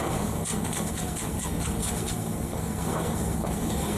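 Snooker cue tip being chalked: about ten quick, faint scratching strokes over a little under two seconds.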